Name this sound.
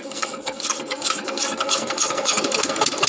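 diesel engine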